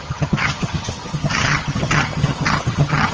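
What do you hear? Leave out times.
A horse galloping on grass turf, its hoofbeats thudding in a rapid, steady rhythm.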